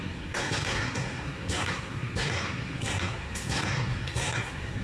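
Pneumatic cylinders on a vial gel filling and crimping machine actuating in manual mode: about eight sharp, irregularly spaced clacks.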